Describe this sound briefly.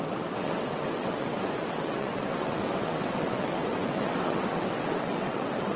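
Ocean surf washing onto a low-tide beach: a steady, unbroken rushing wash that swells and eases gently, with no single wave breaking sharply.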